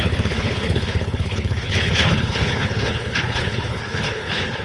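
A motorcycle engine running with a fast, even exhaust pulse, growing a little fainter toward the end.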